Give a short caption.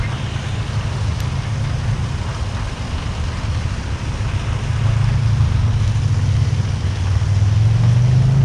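A motor engine running with a steady low hum over a broad hiss.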